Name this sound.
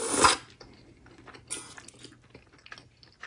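eating noodles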